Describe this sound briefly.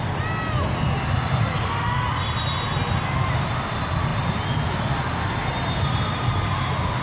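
Busy volleyball hall din: many voices chattering, sneakers squeaking on the court floor, and the ball being struck in a rally, all echoing in a large hall.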